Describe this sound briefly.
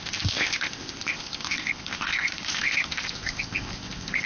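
A young duck calling again and again in short, high calls while it dabbles its bill in the water for mealworms, with small splashes.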